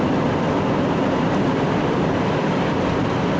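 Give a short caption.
Steady road and engine noise heard inside the cabin of a moving car, with a few faint clicks.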